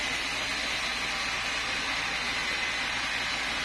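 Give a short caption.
Sawmill band saw running steadily while it cuts lengthwise through a mahogany log fed on a rail carriage, a continuous loud sawing noise.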